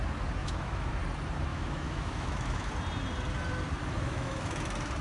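Steady street traffic noise, a continuous low rumble of passing vehicles, with a short sharp click about half a second in.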